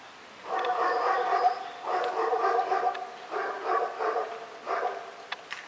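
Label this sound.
dog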